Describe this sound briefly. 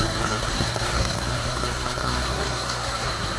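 An engine running steadily at a fairly constant speed.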